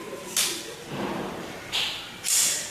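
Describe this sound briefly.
Gold lace border and cloth rustling as they are handled on a sewing table, with several short snips and scrapes of tailor's scissors trimming loose threads.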